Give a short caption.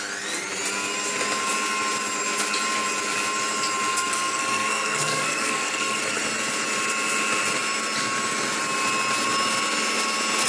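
Electric hand mixer running steadily, its beaters whisking cake batter in a glass bowl.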